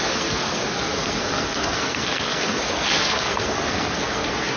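Small sea waves washing and trickling around shoreline rocks: a steady, gentle wash of water with a few faint splashes.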